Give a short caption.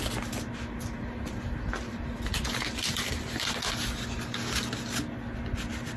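Paper seed packet rustling and crinkling as it is handled and opened.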